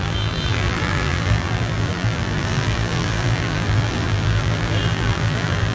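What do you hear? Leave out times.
Busy street traffic: many motorbike and scooter engines running around a slow-moving car, a steady low rumble.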